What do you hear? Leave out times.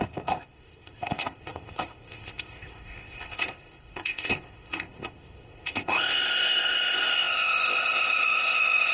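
Cordless power tool with a deep socket spinning in bursts on the starter's top mounting bolt.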